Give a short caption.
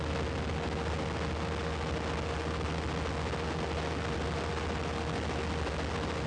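Airboat's 35 hp Loncin engine and rear propeller running steadily at an even speed: a loud low drone with a constant mid-pitched tone held over it.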